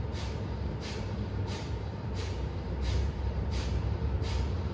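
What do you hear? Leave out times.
Kapalabhati yoga breathing: sharp, forceful exhalations through the nose, pushed out by the diaphragm.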